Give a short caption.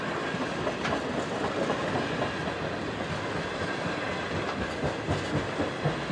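Tank cars of a long, heavy freight train rolling slowly past. Steel wheels rumble steadily on the rail, with runs of rhythmic clickety-clack as the trucks pass over rail joints.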